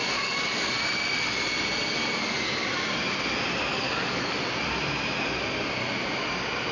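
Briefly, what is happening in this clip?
Small electric motors and propellers of an ultra-light indoor RC model airliner whining, the pitch wavering up and down as the plane flies its circuits, over steady hall noise.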